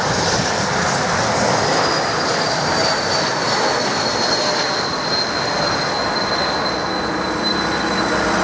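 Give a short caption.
Swiss Bombardier CSeries airliner on short final passing close overhead: the whine of its Pratt & Whitney geared turbofans falls in pitch as it goes by, over a loud, steady jet roar that carries on afterwards.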